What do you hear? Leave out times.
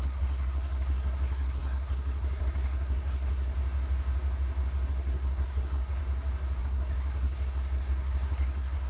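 Stopped Amtrak passenger train idling: the diesel locomotives give a steady low rumble, with faint steady whining tones above it.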